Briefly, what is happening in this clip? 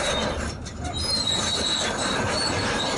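Crawler bulldozer working, likely the Shantui DH17C2: steel tracks squeal and clank continuously over the running diesel engine, easing briefly a few times.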